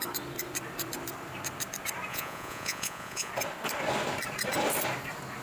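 Irregular light clicks and ticks, with a short rustle about four to five seconds in, from a radiator fan motor's wound armature being handled and turned over.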